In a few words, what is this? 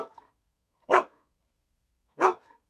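dog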